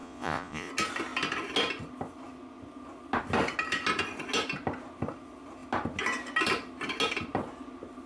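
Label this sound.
hand tool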